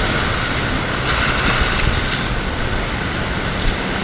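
Small waves washing in over rocks: a steady hiss of surf, with one wave surging louder partway through and a couple of faint knocks near the end.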